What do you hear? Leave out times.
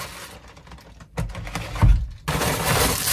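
Groceries being unpacked on a kitchen counter: plastic bags rustling and crinkling.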